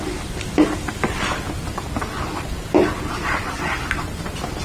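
A spatula stirring thin tomato sauce in a pan: faint stirring and scraping, with light knocks of the spatula against the pan about a second in and again near three seconds.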